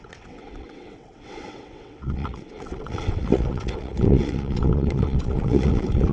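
Running footsteps through tall field grass: heavy footfalls about twice a second with grass brushing against the legs, starting about two seconds in.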